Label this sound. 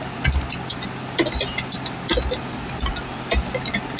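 computer keyboard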